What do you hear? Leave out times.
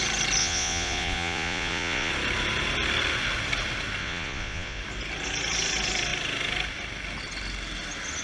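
Go-kart engine heard from the driver's seat, revving up on each straight and dropping off into the corners, over and over, under hard throttle. A few brief high squeals from the tyres sliding on the smooth indoor floor.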